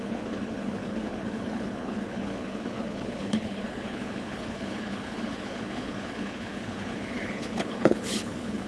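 Steady running noise of a car moving slowly, with a few sharp clicks: one about three and a half seconds in and a couple near the end, the loudest among them.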